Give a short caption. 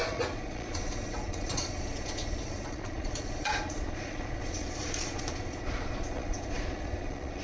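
Stainless-steel plates and cooking vessels clanking against each other on a stovetop.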